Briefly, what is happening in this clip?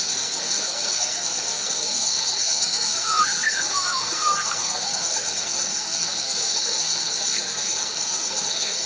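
Steady chorus of crickets, a high, fast-pulsing trill.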